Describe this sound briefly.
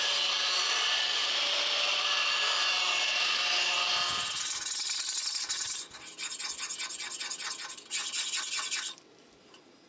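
Hardened tool-steel knife blank, cut from an old cold-saw blade, being worked by a tool.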